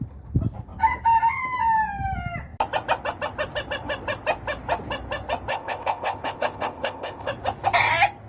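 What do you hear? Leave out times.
Loud bird calls.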